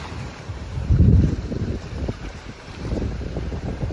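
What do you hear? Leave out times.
Small waves washing onto a sandy beach, with wind gusting on the microphone in low rumbles.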